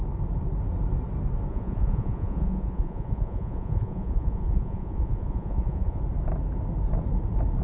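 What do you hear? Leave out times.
Car running at low speed in city traffic, heard from inside the cabin: a steady low rumble of engine and tyres, with a faint steady whine above it.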